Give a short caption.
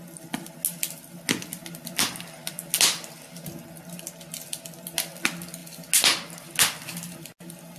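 Wood logs burning in a fireplace, crackling with irregular sharp pops and snaps of varying loudness over a faint steady hum.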